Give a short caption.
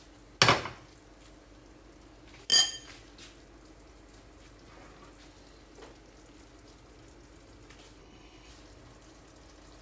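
A utensil knocking and scraping against a frying pan in a dozen or so separate clicks while food is stirred, with faint frying underneath.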